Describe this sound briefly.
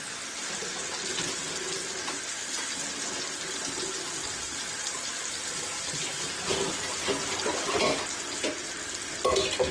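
Sardines frying in hot oil in a stainless steel pan, a steady sizzle.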